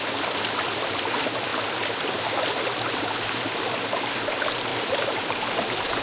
Costa Rica 2 Stream with Insects
ambiance, central-america, costa-rica, field-recording, insects, nature, stream, summer, waterfall